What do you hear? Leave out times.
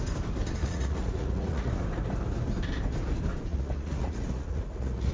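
Freight cars (covered hoppers and centerbeam flatcars) rolling past close by: a steady low rumble of steel wheels on rail, broken by repeated clicks as the wheels cross the rail joints.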